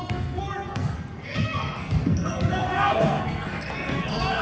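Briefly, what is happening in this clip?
A basketball dribbled and bounced on a hardwood gym floor, with many voices calling out from the bleachers and court, all echoing in a large gymnasium.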